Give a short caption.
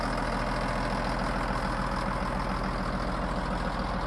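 Caterpillar Challenger 65 tractor's six-cylinder CAT 3306 turbo diesel idling steadily, heard close to the open engine compartment.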